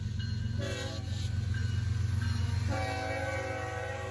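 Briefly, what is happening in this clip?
BNSF freight train led by GE ES44C4 diesel locomotives approaching and passing a grade crossing.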